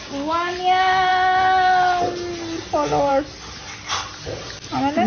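A drawn-out vocal call held on one pitch for about two seconds, then a shorter falling call. Speech begins near the end.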